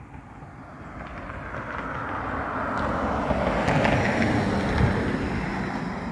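An SUV passing on the road: tyre and engine noise that swells over several seconds, is loudest about four seconds in, then fades.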